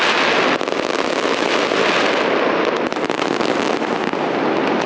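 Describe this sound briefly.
Fireworks display.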